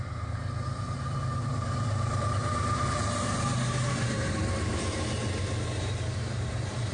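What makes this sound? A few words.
freight train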